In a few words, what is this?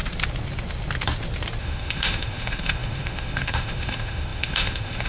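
fire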